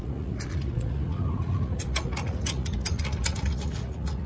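Light metallic clicking and ticking as a steel motorcycle side rack is handled against its mounts and its bolt is turned by hand, the clicks coming in an uneven run from about two seconds in, over a low steady rumble.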